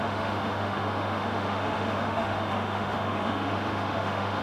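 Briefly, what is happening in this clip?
A motor running steadily, a low, even hum with a rushing noise over it.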